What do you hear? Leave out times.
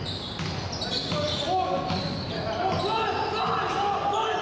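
A basketball bouncing on a hardwood court during live play in a large, echoing sports hall, with voices heard throughout.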